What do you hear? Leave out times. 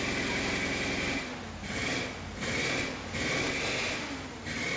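1965 Chevrolet Corvette's V8 engine running steadily with a growl.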